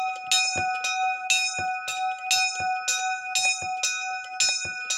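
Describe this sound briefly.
Small swinging bronze bell ringing with its new clapper, which strikes quickly and evenly over and over while the bell's tones ring on without a break.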